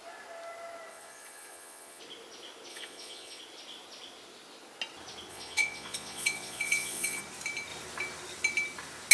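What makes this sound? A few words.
outdoor ambience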